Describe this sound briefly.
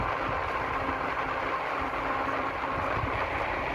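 Air rushing over the microphone and wheels rolling fast on asphalt on a downhill descent.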